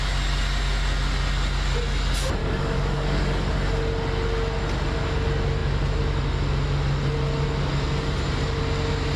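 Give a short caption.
A tow truck's engine runs steadily while driving, heard from the cab.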